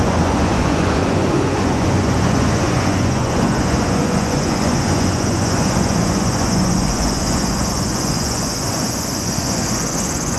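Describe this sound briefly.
Steady city street traffic noise: cars and taxis passing on the road beside the sidewalk, an even rush of engine and tyre sound.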